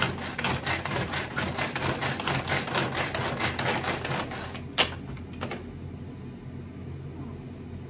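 Rapid, even chopping strokes, about four or five a second, mincing boiled cabbage and cauliflower; they stop about four and a half seconds in after one sharper click, leaving a low steady hum.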